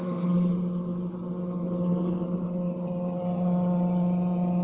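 High-pressure drain jetter's engine and pump running steadily under load while its root-cutter nozzle jets tree roots out of a sewer pipe. The engine note holds level and even throughout.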